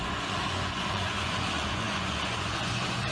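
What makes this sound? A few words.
vehicle engine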